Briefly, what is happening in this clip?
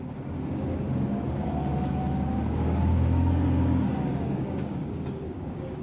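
Cummins ISM diesel engine of a 2007 New Flyer D60LFR articulated bus, heard from inside the cabin.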